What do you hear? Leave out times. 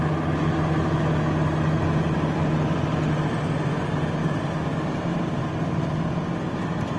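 BIMO 102 rice combine harvester running at work in a paddy field: a steady engine hum over a dense mechanical din.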